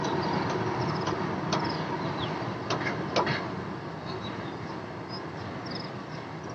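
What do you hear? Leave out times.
Rumble of a freight train of empty BOBSN wagons fading as it moves away, with birds chirping now and then.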